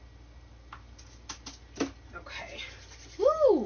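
A few light clicks and taps from handling a hot glue gun on the craft table, over a steady low hum. Near the end comes a woman's short, high-pitched yelp that rises and falls in pitch, a reaction to hot glue on her fingers.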